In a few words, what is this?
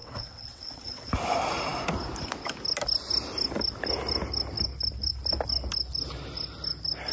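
insect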